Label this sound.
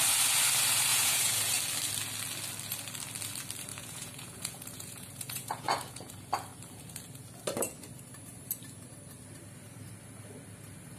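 frying batter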